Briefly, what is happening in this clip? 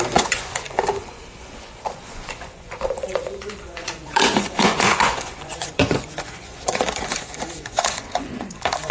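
Plastic jars handled and set down on a granite countertop: a string of short, sharp knocks and clicks.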